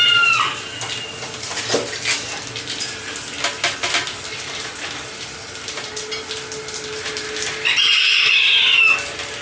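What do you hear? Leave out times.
Chickens calling.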